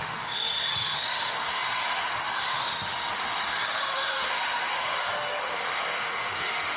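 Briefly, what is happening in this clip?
Busy volleyball-tournament hall din: many voices echoing together, with scattered thuds of balls being hit.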